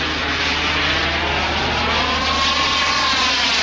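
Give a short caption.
Shok Jet radio-controlled model jet flying past, its engine running steadily.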